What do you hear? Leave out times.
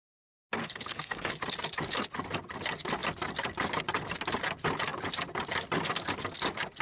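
Horses galloping on hard ground.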